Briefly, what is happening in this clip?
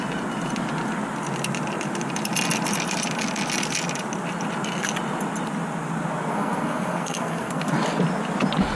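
Light metallic clicking and scraping of a topwater lure's thin-wire treble hooks being worked out of a bass's mouth by hand, with a steady hiss behind.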